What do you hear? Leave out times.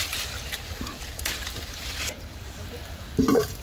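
Hand-picking grapes: vine leaves and stems rustle and crackle.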